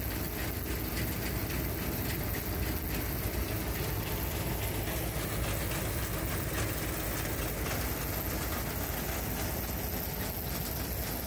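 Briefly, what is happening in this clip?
An engine running steadily, with a low rumble.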